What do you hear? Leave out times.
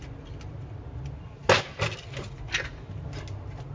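Small clicks and taps of a screwdriver and phone parts being handled on a workbench.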